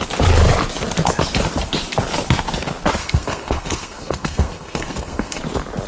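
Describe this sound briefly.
Horses' hooves clip-clopping at a walk on a stony track, an irregular run of sharp knocks.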